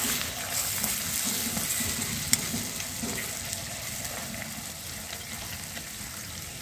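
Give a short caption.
Chicken pieces in a thick curry gravy sizzling and frying in a pan while a spatula stirs them.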